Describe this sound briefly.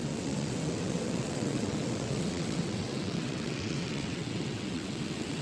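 Heavy ocean surf breaking on a beach: a steady rushing noise that swells a little louder now and then, with wind rumbling on the microphone.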